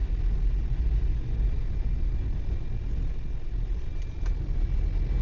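Truck engine and road noise heard from inside the cab while driving: a steady low rumble, with a faint steady high whine over it.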